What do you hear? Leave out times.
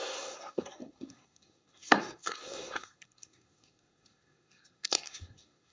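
Cardboard packaging being handled: a cardboard insert is pulled up and slid out of the box with scraping and rustling, broken by sharp knocks and taps.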